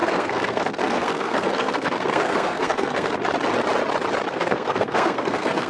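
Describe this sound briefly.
A moving passenger train heard from on board, with a steady rush of wind buffeting the microphone over the running noise.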